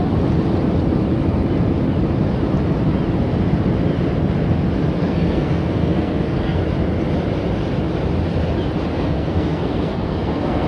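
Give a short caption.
Harbour ambience: a steady low rumble of lapping water and boat engine noise, with faint gull calls now and then.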